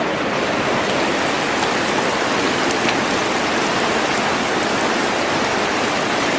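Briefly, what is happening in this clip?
Shallow mountain river rushing over rocks and riffles: a steady rush of running water.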